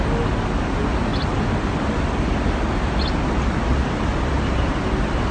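Steady outdoor city background noise with a low rumble, and two faint, short high chirps, one about one and a half seconds in and another just past three seconds.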